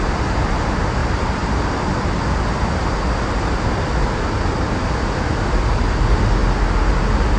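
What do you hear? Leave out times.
Steady roar of city road traffic.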